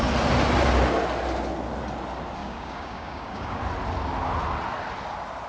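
A heavy truck drives past close by on the highway, loudest about half a second in and falling away. A car passes around four and a half seconds in. The container wagons crossing the rail overpass above add a low rumble underneath.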